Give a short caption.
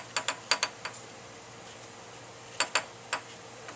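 Sharp light clicks and tinks from handling a foil-capped glass flask: about six in quick succession.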